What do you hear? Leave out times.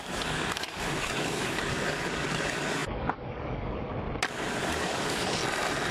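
Skateboard wheels rolling on rough asphalt with a steady rumble, broken by several sharp clacks of the board's tail popping and the board landing during flip tricks.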